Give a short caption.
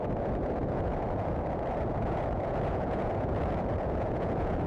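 Honda CBF1000 motorcycle cruising at a steady speed: a constant, even rush of wind and road noise with the engine underneath.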